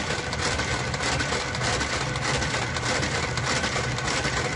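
Brother KG-93E motorised garter carriage knitting a row on a Brother knitting machine bed: a steady motor hum under a fast, uneven run of clicks as the needles are worked.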